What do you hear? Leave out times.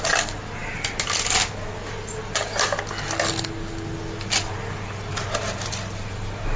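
Tempering (tadka) frying in hot oil in a steel kadai: mustard and cumin seeds with chana dal and urad dal give irregular sharp ticks and pops, some in quick clusters.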